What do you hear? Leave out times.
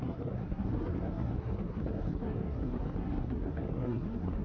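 Steady, loud wind noise from a road bike moving at about 40 km/h: air rushing over the microphone makes a constant low rumble.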